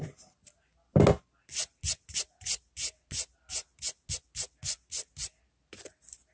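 A rubber eraser rubs briefly on paper, then a single loud thump a little over a second in. Then come quick, even strokes of a fingertip sweeping eraser crumbs across the paper, about four a second, which stop near the end.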